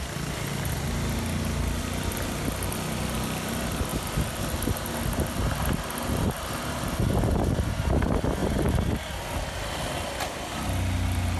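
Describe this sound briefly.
Small two-wheeler engine running while riding along a rough dirt road, with wind noise on the microphone and road bumps.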